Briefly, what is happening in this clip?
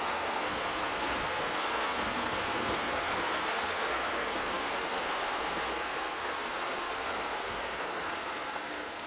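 Steady rush of running water, like a stream or a spa spillover.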